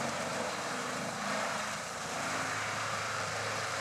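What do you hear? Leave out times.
Tractor-mounted forestry mulcher (AHWI M 650 on a Fendt 930 Vario) running: a steady, loud mix of tractor engine and spinning rotor, with wood cracking and splintering.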